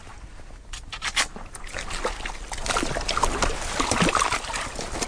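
Water splashing and sloshing as a hooked grayling thrashes at the surface in shallow water and is scooped into a landing net. The splashes come in quick irregular bursts, busiest in the second half, with one sharp hit about four seconds in.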